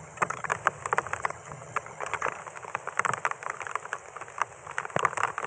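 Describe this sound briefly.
Rain falling steadily, with many close drops striking in a dense, irregular patter of small ticks.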